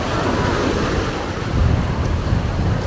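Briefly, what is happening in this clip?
Sea waves washing onto the beach, with wind buffeting the microphone.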